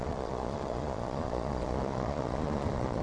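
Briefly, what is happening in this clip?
Motorcycle being ridden, its engine running under a steady rush of road and wind noise.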